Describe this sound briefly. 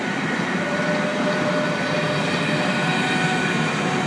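Mk3 passenger coaches rolling past on the rails, a steady rumble of wheels on track with short, faint squealing tones coming and going.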